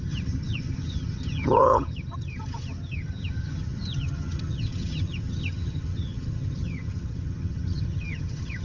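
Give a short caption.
Chickens clucking softly now and then while foraging.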